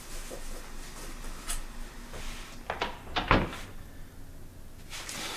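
Door and household handling noises in a small room: scattered light clicks and knocks, with one heavier, low thump a little over three seconds in.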